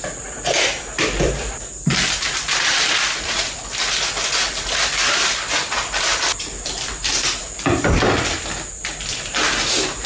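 Plastic grocery packaging rustling and crinkling as it is handled, with a few soft knocks of items set down on a counter.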